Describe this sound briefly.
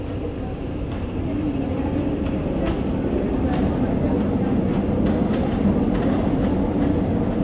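Paris Métro train pulling out of the station and picking up speed.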